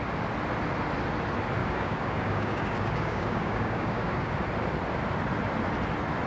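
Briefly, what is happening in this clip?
Jet airliner engine noise: a steady rumble.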